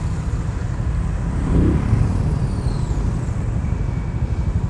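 Road traffic on a city street: a steady rumble of passing car and motorcycle engines and tyres, with a faint falling whine between two and three seconds in.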